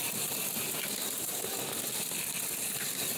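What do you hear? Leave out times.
HO-scale slot cars running on a plastic slot track, their tiny electric motors whirring and the cars rattling along the rails.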